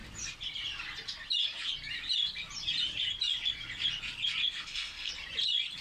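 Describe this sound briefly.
Flock of zebra finches calling.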